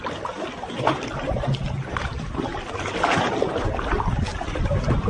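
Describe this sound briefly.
Sea water splashing and trickling around a paddled sea kayak.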